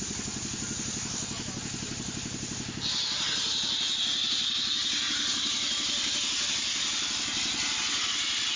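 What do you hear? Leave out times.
Large belt-driven circular saw ripping a wooden plank lengthwise.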